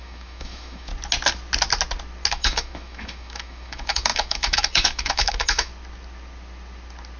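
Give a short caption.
Typing on a computer keyboard.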